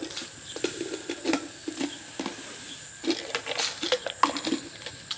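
Hollow plastic knocks and clatter of red plastic bell-type chicken drinkers being handled, lifted and set against each other, at irregular intervals.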